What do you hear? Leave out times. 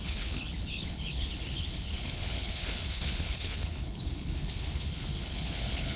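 Small metal hand trowel scraping into sandy soil: about ten short, sharp scrapes at irregular intervals over a steady background hiss.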